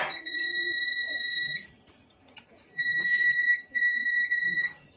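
Multimeter's continuity buzzer beeping a steady high tone as its probe touches points on a circuit board: one long beep of over a second, then after a pause a run of beeps that cut out and resume as contact is made and lost. A sharp knock comes just before the first beep.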